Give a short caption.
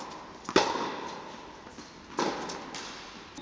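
Tennis ball struck back and forth in a baseline rally in a large indoor tennis hall.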